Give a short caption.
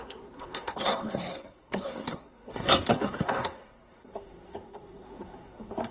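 Parts being lifted out of and set into a desktop laser cutter's enclosure by hand: irregular clicks, knocks and clattering in several spells with short pauses between them.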